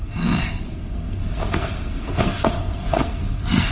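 Footsteps: four light steps at an uneven pace.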